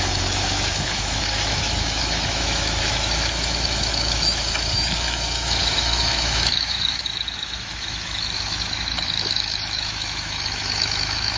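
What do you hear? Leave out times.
Steyr 8100 tractor engine running steadily under load while pulling a mounted disc plough through soil, with a dense rushing noise over the low engine drone.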